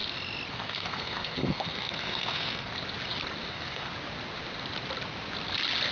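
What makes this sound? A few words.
water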